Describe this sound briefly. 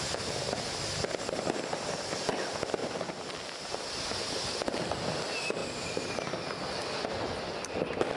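Fireworks: a ground fountain spraying sparks with a steady hiss and dense crackling, mixed with many sharp pops and bangs that never let up.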